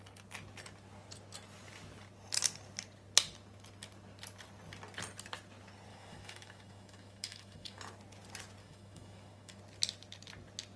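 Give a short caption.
Plastic Lego bricks being handled and pressed together on a wooden table: irregular small clicks and taps, a few sharper snaps among them.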